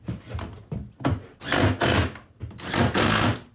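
Cordless impact driver hammering nuts down onto the carriage bolts that hold a cart's caster plate, in two bursts of about a second each, with a few light knocks before them.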